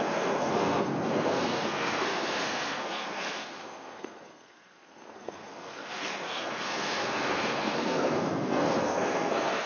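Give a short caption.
Ball of thousands of packed matchstick heads flaring up.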